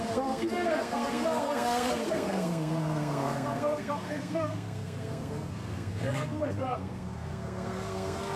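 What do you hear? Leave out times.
Race car engines on a dirt autocross track, revving hard as the cars pass.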